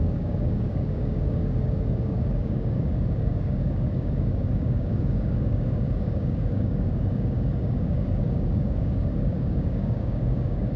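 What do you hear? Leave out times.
Jet airliner cabin noise at a window seat: engines and rushing air make a deep, steady roar, with a faint hum that wavers slightly in pitch.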